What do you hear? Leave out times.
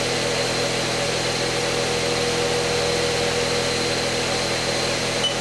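Haas SL30T CNC lathe spindle and chuck running at about 2,500 rpm with a steady high whine over a hum.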